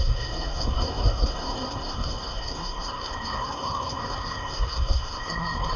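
Crickets chirping in a fast, steady pulsing rhythm, over an uneven low rumble.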